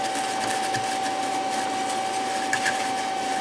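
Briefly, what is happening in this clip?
Hot air rework gun blowing steadily to dry a circuit board: a constant whooshing hiss with a steady whine, and a few faint clicks.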